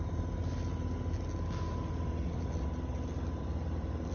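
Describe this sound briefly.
Boat's outboard motor running steadily at trolling speed, a continuous low hum with water and wind noise over it.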